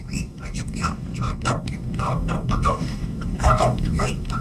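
Marker squeaking on a glass lightboard in short, irregular strokes as a word is written out.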